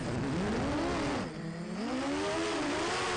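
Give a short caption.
Electric motors and propellers of a small FPV drone, heard close from its onboard camera: a loud whine that rises and falls in pitch with the throttle.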